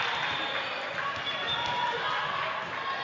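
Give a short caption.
Hubbub of a hall with several volleyball games going on at once: many overlapping voices of players and spectators, with volleyballs being struck and bouncing on the courts.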